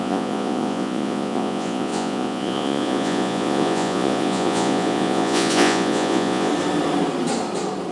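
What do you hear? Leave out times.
Two sharp clicks.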